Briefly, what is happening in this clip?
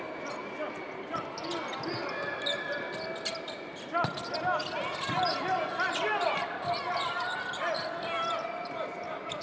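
Basketball game court sound on a hardwood floor: a ball bouncing in repeated knocks, short sneaker squeaks, and indistinct shouts from players and the bench, all echoing in a large arena.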